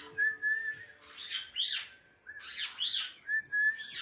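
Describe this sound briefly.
White-bellied caiques giving a run of short, harsh squawks, with a few brief whistled notes among them.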